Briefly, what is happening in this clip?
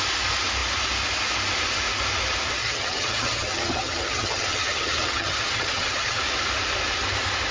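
Enoki mushrooms sizzling in an oiled non-stick frying pan as they are stirred with a silicone spatula, being sautéed until soft. A steady frying hiss over a low hum.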